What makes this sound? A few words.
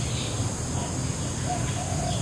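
insects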